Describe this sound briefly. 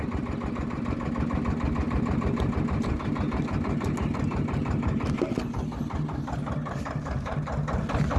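Petter diesel engine of a Benford 15cwt mini dumper starting for the first time in years.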